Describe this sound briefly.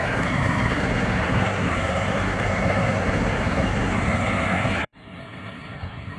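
Kioti compact tractor's diesel engine running steadily under load, heard close up, as it mows tall grass with a rear rotary cutter.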